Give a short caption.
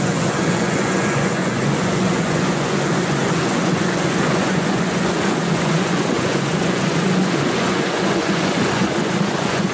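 Bell 407 helicopter's turboshaft engine and rotor running steadily on the ground, heard from inside the cabin as a constant loud drone with a rushing hiss.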